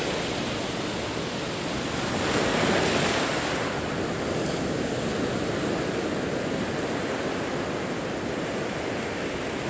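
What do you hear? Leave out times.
Ocean waves breaking and washing over a rocky shore, the surf swelling and easing in slow surges.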